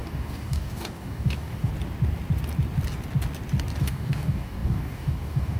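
Soft low thuds several times a second in an irregular rhythm, with a few faint, short, high bird chirps over the woodland quiet.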